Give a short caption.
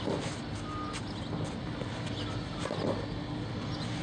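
Tennis ball struck with a racket on a hard court.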